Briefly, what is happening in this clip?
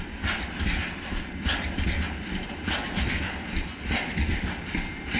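Freight train wagons rolling past, covered hopper cars and gondolas, with a steady rumble.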